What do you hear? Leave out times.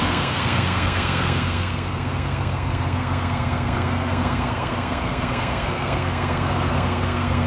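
Loram rail grinder train passing with its grinding stones working the rails.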